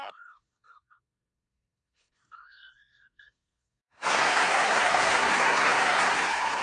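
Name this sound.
wail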